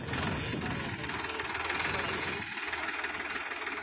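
Farmtrac 6042 tractor's diesel engine running under load while it drives a rear rotary tiller through wet mud. The deep low rumble is heaviest for the first two and a half seconds, then eases to a lighter, steady running sound.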